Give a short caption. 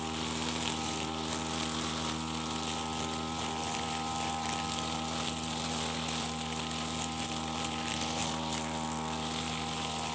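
Petrol brush cutter with a nylon trimmer line running at steady high speed while cutting grass, its engine holding an even pitch over a constant high hiss of the spinning line.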